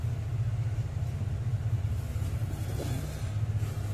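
A steady low mechanical hum that drones on evenly without change.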